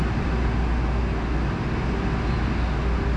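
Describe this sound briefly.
Interior of an LA Metro light rail train running between stations: a steady rumble of wheels on track and traction motors, with a faint hum.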